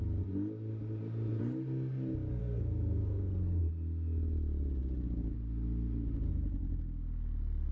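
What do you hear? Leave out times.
VW Scirocco 2.0 TSI turbocharged four-cylinder, APR Stage 1 tuned, revved over and over while standing, through a Milltek Sport non-resonated turbo-back exhaust.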